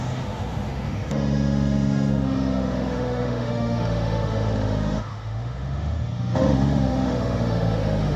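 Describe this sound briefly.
Traffic passing close through a roundabout: a car.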